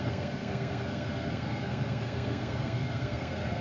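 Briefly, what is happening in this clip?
Steady fan whir with a low hum running unchanged.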